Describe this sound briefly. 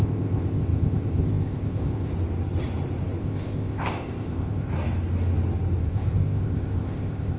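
GEK diesel-electric locomotive engine running with a steady low drone, while railway coaches roll slowly over the station tracks, giving a few brief metallic clanks.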